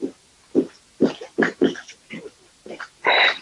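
Dry-erase marker writing on a whiteboard: a string of short stroke and squeak sounds, about eight of them, the longest and loudest a little after two and a half seconds in.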